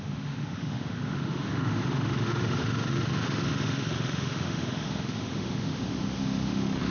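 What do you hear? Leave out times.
Motor vehicle traffic passing.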